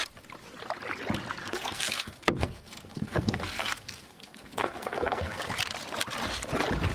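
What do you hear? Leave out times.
Kayak paddle strokes splashing and scraping as the kayak is forced through thick brush, with irregular swishes and knocks of branches against the paddle and hull.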